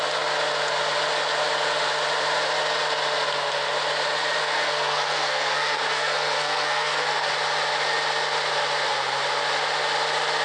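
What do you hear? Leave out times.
Ponsse Ergo forest harvester's diesel engine and hydraulics running steadily as its crane swings the harvester head, the engine note dipping briefly now and then under load.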